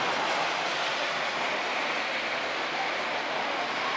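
Very heavy rain pouring down and splashing on wet paving stones and road, a loud, steady wash of noise.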